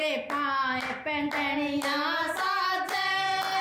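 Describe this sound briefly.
Group of women singing a devotional bhajan in unison, keeping time with a steady rhythm of hand claps.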